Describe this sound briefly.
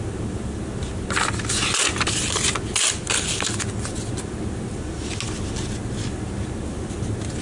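Paper photo prints being handled and slid about on a notebook page.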